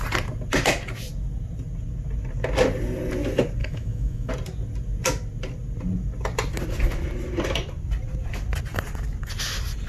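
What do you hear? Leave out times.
Hard plastic DVD case being handled and opened, with a run of sharp clicks and snaps as the case and the disc hub release.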